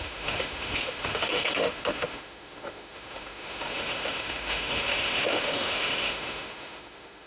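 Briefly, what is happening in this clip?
Bamboo poles being handled.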